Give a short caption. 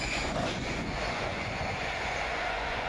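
Two electric trains passing through at speed on adjacent lines, a GWR Class 800 intercity unit and a Class 345 multiple unit.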